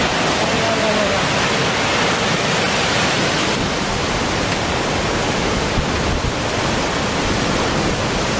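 Tsunami floodwater rushing through a flooded town: a loud, steady noise of churning water.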